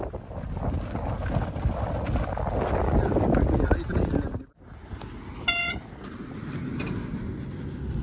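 Wind and road noise of a moving car, breaking off abruptly just before the middle. About a second later a vehicle horn gives one short toot over quieter road noise.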